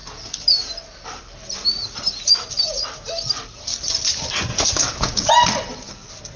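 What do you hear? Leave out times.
A German shepherd and a black street dog at play.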